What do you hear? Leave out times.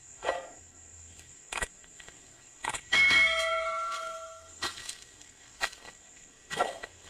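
Steady high-pitched insect drone, like crickets, with scattered footsteps and scuffs of rubber slippers on stony soil.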